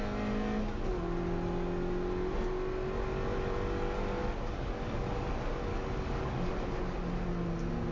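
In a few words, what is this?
car engine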